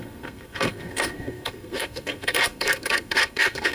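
Metal clicks and scrapes of a soldering iron's round screw-on connector being pushed into a soldering station's front socket and its locking ring turned tight. It makes a string of irregular sharp ticks.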